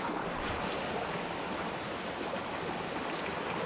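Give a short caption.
Steady rushing of a small mountain creek's flowing water.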